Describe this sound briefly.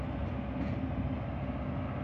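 Kubota DC-68G combine harvester's diesel engine running steadily under load at close range while it crawls out of mud under tow.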